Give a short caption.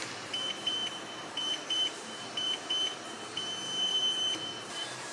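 Cybex treadmill console beeping as its buttons are pressed: short high beeps in quick twos and threes.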